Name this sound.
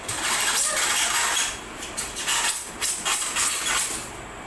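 packaging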